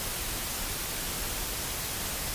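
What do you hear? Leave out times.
Steady white noise: an even, unchanging hiss, strongest in the highs.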